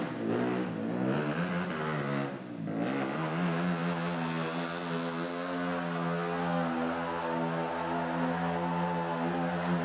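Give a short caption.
KTM Duke stunt motorcycle's engine held at steady revs for long stretches, with the revs dropping and climbing back up a few times in between.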